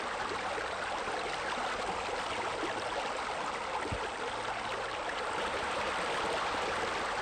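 Loud, steady rush of falling water, as of a raised spa spilling over into a pool, swelling up at the start.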